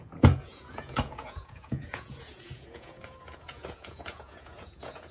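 Plastic lid of a Munbyn thermal label printer snapping open with one sharp click about half a second in, followed by scattered lighter clicks and handling noises as the sticker label roll is lifted and its label stock is fed into the printer.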